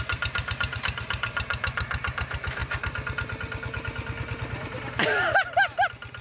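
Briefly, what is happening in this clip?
The single-cylinder diesel engine of a two-wheel hand tractor runs steadily under load with an even, rapid chugging firing beat while it ploughs the field.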